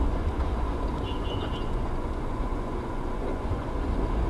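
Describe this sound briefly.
Driving noise picked up by a car dashcam: a steady low rumble of engine and tyres with a faint constant whine.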